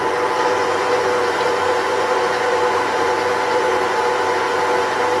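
Electric stand mixer running steadily below top speed, its motor giving a steady whine over an even hum as the flat beater creams butter in a stainless steel bowl.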